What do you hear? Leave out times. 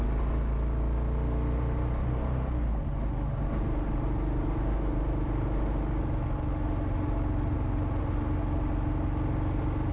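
Kawasaki KLR650's single-cylinder engine running steadily as the motorcycle rides along a gravel road, its note dipping and changing briefly a few times.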